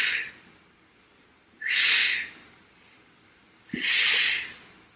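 Three forceful exhalations by a woman, each a short breathy hiss about two seconds apart, paced with the toe taps of a Pilates exercise on a foam roller.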